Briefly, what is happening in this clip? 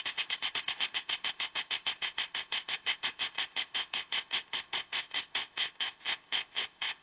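Small home-built poppet-valve engine running on compressed air with a four-lobe cam, so it gives one exhaust puff every stroke.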